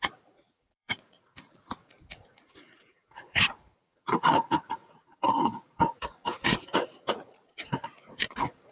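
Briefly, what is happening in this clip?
Irregular clicks, knocks and rustles of a folding metal-framed camp table being opened out and a bag set down on it.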